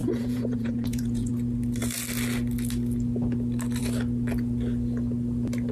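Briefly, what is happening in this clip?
A person biting into a slice of multigrain toast spread with cream cheese and blueberry jam.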